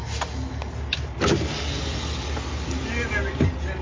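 Low, steady running noise of a car heard inside its cabin, with a few light clicks and one sharper knock about one and a half seconds in.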